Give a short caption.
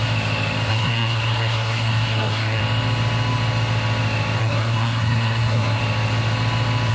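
Supercharged 5.8-litre V8 of a 2013 Shelby GT500, fitted with a Kenne Bell 2.8L liquid-cooled supercharger, longtube headers and a Magnaflow cat-back, idling steadily on its first start after the build. A steady high whine rides over the low, even idle.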